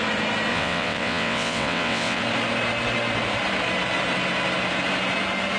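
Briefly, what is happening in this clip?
Lamborghini Aventador's V12 running under load on a chassis dynamometer, with the dyno rollers spinning beneath it. From a low idle its revs climb and drop back a few times, as if through gear changes.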